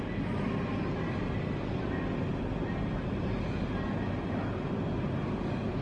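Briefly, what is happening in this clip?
Steady jet aircraft noise on an airport apron: an even roar with a faint high whine above it.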